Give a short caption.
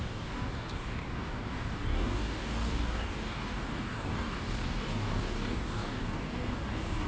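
Steady city street ambience: a continuous low rumble of road traffic.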